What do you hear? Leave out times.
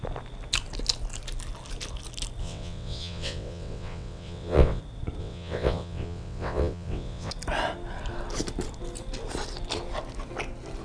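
Close-up eating sounds: chewing and wet, sticky mouth noises from sausage in oily chili sambal mixed with rice eaten by hand.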